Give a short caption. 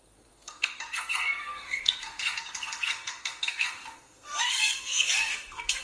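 Parrot squawks and chirps playing through laptop speakers: rapid high-pitched chatter in several bursts.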